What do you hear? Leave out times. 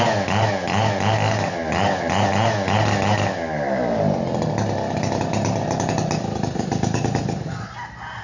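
A chainsaw runs and cuts into a coconut palm trunk.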